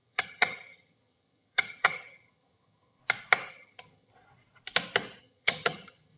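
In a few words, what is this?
click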